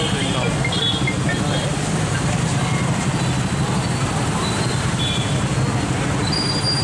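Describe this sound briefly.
Many motorcycle engines running together as a slow rally moves along a road, a steady low hum under crowd voices.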